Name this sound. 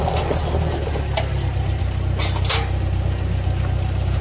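engine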